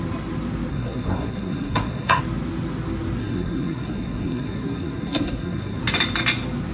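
A few light clinks of kitchenware over a steady low hum. Two clinks come about two seconds in, the second one ringing briefly. Another comes past five seconds, and a quick cluster follows near the end.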